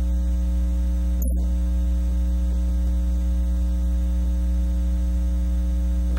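Steady electrical mains hum in the audio feed, a low buzz with a stack of higher overtones, unchanging throughout, with one faint click about a second in.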